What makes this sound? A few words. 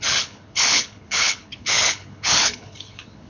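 cooking spray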